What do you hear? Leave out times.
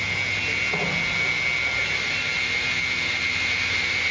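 Multi-blade rip saw running without a cut: a steady high whine over a low hum.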